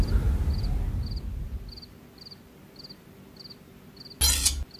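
Crickets chirping steadily, about two short high chirps a second, over a low rumble that fades out in the first two seconds. A brief burst of noise cuts in about four and a half seconds in.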